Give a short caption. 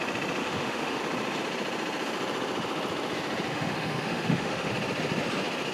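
Steady background hiss with the faint, distant sound of a 205 series electric commuter train approaching, not yet close enough to stand out.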